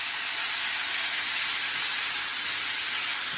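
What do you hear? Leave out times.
Chopped onions frying in hot oil in a pan, hissing and sizzling steadily just after a couple of tablespoons of water are poured in.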